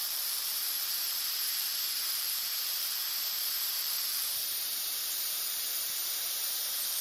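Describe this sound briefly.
Compressed air hissing steadily from a handheld air blow gun fed from a switched-off 8-gallon air compressor's tank, blowing out the air hose to purge condensation water.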